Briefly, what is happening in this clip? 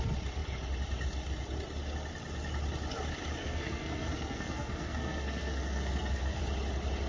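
An engine running steadily at idle with a low rumble and no change in speed.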